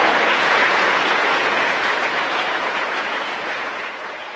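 Audience applauding, a steady clapping that fades out gradually toward the end.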